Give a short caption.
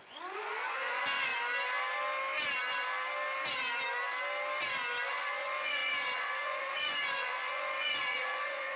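A few light knocks.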